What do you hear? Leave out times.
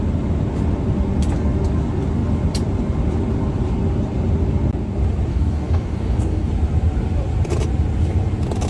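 Steady rushing hum of an airliner cabin's air conditioning at the gate, with a few light clicks from handling the seat and its controls.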